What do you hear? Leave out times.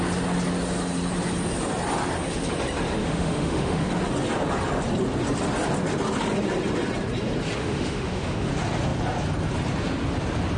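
A freight train led by Canadian Pacific GE ES44AC diesel locomotives passing at close range.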